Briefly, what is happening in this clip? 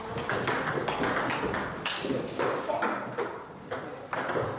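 Table tennis ball clicking off bats and table in repeated back-and-forth strokes of rallies, with people talking in the background.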